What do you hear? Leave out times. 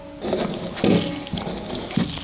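Belt grinder grinding the steel edge of an old machete being reshaped into a knife.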